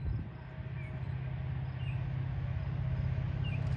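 Low steady drone of an approaching Metra commuter train's diesel locomotive, growing louder near the end, with a few short bird chirps.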